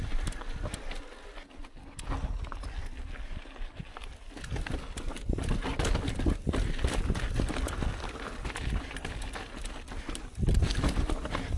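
Mountain bike rolling over a rocky singletrack trail: tyres and frame clattering, with rapid irregular knocks and rattles as the bike goes over rocks.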